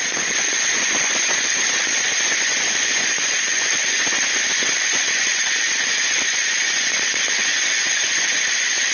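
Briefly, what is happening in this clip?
Compressed air hissing steadily through a venturi-type cooling-system vacuum refill tool as it draws a vacuum on the car's cooling system before refilling. The loud hiss.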